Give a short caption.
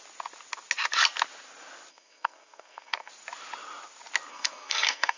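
Steady high chirring of grasshoppers in an evening field.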